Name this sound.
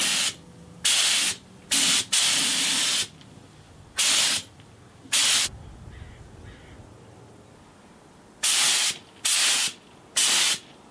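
spray gun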